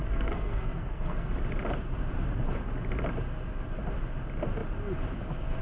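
Steady low rumble of a car driving on a wet road, heard from inside the cabin: engine and tyre noise, with a few faint clicks.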